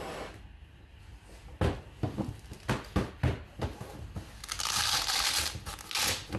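Gas blowtorch hissing, cutting off about half a second in; then a few sharp knocks as the torch canister is stood on the table. The scorched fire-resistant document wallet then crinkles and rustles loudly as it is handled and its flap pulled open.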